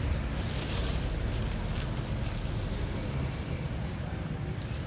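Steady low outdoor rumble, with a couple of faint clicks about a half and one and a half seconds in.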